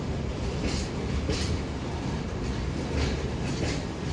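Empty ballast hopper wagons of a freight train rolling past: a steady low rumble of wheels on rail, with wheels clacking now and then.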